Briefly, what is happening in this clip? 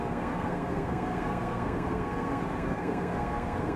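JR 205-600 series electric multiple unit running at speed between stations, heard from inside the car: a steady rumble of wheels on rail.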